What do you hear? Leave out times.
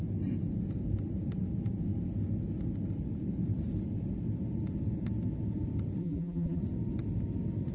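Steady low rumble of an Airbus airliner's jet engines and rushing air, heard from a window seat inside the cabin during the climb just after takeoff.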